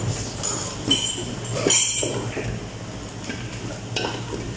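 Wooden spatula stirring bitter melon shoots in an aluminium cooking pot, scraping and knocking against the pot, with the loudest knocks about one and two seconds in.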